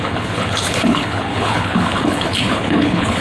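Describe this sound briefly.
Close-miked eating sounds: wet chewing and lip smacks, with fingers mixing and squishing rice and curry on the plates, heard as irregular short clicks and squelches.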